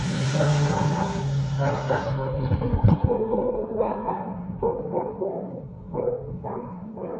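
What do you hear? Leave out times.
A dog barking in quick runs of short barks over a steady low hum.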